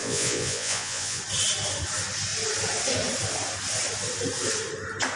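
Board duster rubbing chalk off a blackboard in repeated back-and-forth strokes, stopping with a short knock near the end.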